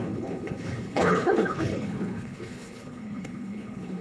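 A person coughing: one sharp cough about a second in, followed by a couple of smaller ones, then quiet room sound.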